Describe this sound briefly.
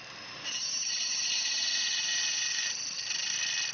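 Rotary tool with a small cutoff wheel cutting through the steel trigger guard of an AK receiver.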